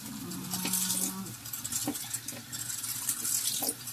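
Kitchen tap running a thin stream into a stainless steel sink: a faint, steady splashing hiss.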